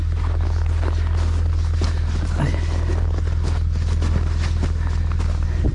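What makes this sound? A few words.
car engine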